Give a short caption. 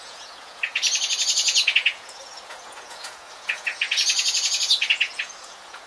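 Steady rain with songbirds singing over it.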